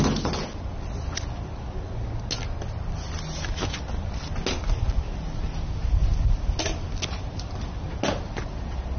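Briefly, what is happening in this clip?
Scattered sharp clicks and knocks.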